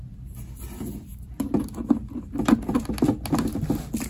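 Handling noises as a power cord's plastic plug is fitted into the AC input socket of a portable battery power station: a run of irregular small clicks, taps and rubs against the unit and its cardboard box, starting about one and a half seconds in.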